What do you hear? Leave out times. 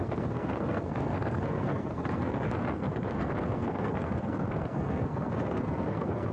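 Express passenger train running through a station at speed, heard from its own open door or window: a steady rush of wind buffeting the microphone over the rumble of the wheels on the rails.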